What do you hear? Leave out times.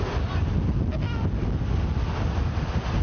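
Strong wind near a tornado buffeting the microphone through the vehicle's open side window: a loud, steady rush with heavy low rumble.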